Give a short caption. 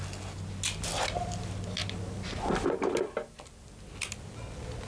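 Sharp metallic clicks and clacks of handguns being handled and loaded, a dozen or so irregular clicks over a low steady hum.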